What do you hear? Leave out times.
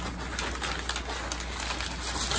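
Crumpled kraft packing paper rustling and crinkling as hands pull it out of a cardboard shipping box.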